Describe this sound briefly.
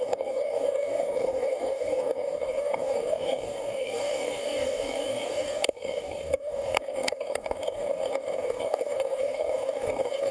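Steady wind and rolling noise on a camera carried along on a cyclocross bike in motion, with several sharp knocks and rattles from bumps in the course.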